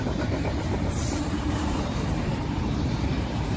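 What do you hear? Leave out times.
Intermodal freight train of container well cars rolling past close by: steel wheels running steadily on the rails, swelling and easing slightly as the cars go by.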